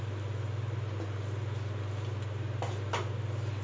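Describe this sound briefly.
A steady low hum.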